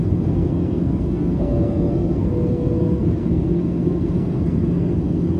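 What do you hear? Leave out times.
Steady cabin noise of a Boeing 737-800 in flight, heard from a seat over the wing: the CFM56 engines and the airflow as an even low rumble.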